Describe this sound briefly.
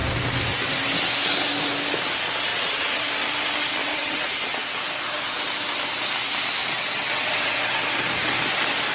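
N-gauge model trains running on a layout: a steady hiss of room noise with a low hum that comes and goes.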